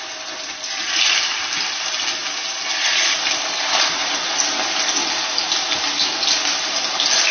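Batter-coated bitter gourd slices sizzling as they deep-fry in hot oil, with the sizzle swelling briefly each time another slice is dropped in.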